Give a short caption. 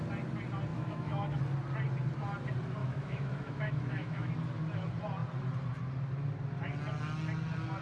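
A pack of banger race cars lapping the oval track together, their engines blending into one steady, continuous noise.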